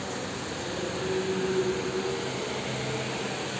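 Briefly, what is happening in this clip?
Steady rushing air noise of electric pedestal fans running in a large hall.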